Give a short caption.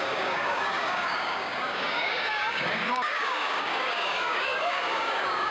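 Live basketball game in a large gymnasium: a ball bouncing on the hardwood court amid the voices of players and spectators.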